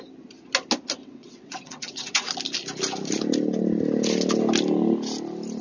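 Sharp clicks and rattles of a plastic bath tub being fitted into a wire-mesh bird cage, then a steady low hum for about two seconds.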